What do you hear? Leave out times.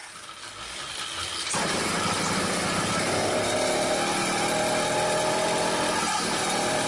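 A cheap Chinese 66cc two-stroke motorized-bicycle kit engine, on its first start after assembly, pedal-started and running.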